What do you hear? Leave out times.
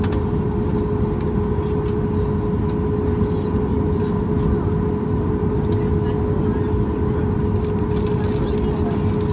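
Cabin hum of a Boeing 737 MAX 8's CFM LEAP-1B jet engines running at idle, with a steady whine over a low rumble.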